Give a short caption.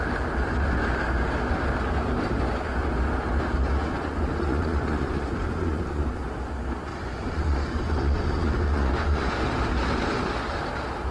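Kawasaki Versys 650's parallel-twin engine running at road speed, with a low rumble mixed with wind and tyre noise.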